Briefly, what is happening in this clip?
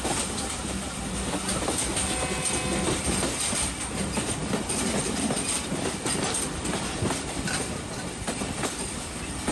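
Passenger train running on the rails, its wheels clattering steadily over rail joints, heard from aboard the moving train.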